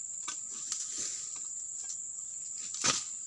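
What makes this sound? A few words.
pruning tool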